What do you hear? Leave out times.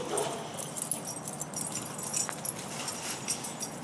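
Peruvian Inca Orchid dogs moving about.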